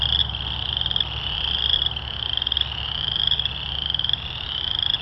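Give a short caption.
Night-time animal chirping.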